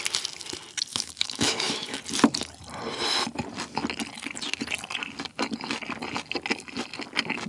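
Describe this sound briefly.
Close-miked eating of sweet-spicy sauce-glazed Korean fried chicken drumsticks: biting, tearing meat off the bone and chewing, with many small, irregular crunchy and wet mouth clicks.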